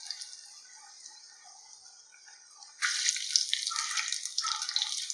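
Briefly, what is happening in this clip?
Breadcrumb-coated bread rolls deep-frying in hot oil: a steady crackling sizzle with many small pops.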